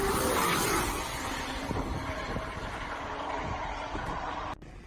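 Porsche 987.2 Cayman race car's flat-six driving past on a wet track, its engine note falling in pitch as it goes by, with tyres hissing through standing water. The car is loudest about half a second in, then fades into a steady spray hiss, with wind buffeting the microphone. The sound cuts off abruptly near the end.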